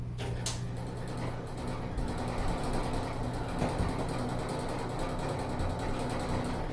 Hotel Gloria - elevator
riding the elevator
23 June 2012, ~08:00